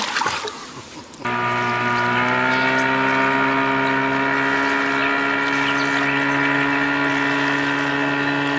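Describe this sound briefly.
Water splashing as a small barbel is released by hand.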